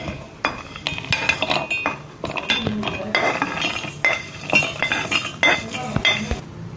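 Roasted peanuts, sesame seeds and cashews tipped from a kadai into a steel mixer-grinder jar: an irregular run of metal clinks and knocks, some ringing briefly, as the pan meets the jar and the nuts drop onto the steel.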